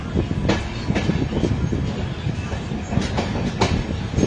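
Passenger train running, heard from the side of a moving coach: a steady rumble of wheels on rail, with a few sharp, irregular clicks as the wheels pass over joints in the track.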